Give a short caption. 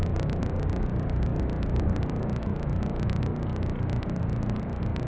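Steady rain ambience: a low, even rumble of rainfall with many fine ticks of drops striking water.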